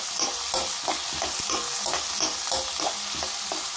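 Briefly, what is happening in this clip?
Chopped onions and tomato sizzling in hot oil in a pan, being fried down toward a pulp, while a spoon stirs them with irregular scrapes and taps against the pan.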